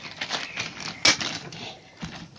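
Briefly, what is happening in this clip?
Plastic wrapping crinkling and rustling as it is pulled open by hand.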